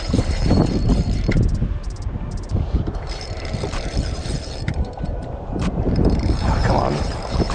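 Spinning reel being cranked, giving a mechanical ticking, while a hooked fish is played on a bent rod. Under it runs a steady low rumble.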